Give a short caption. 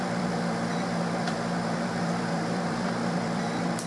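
Steady hum of a running electric fan.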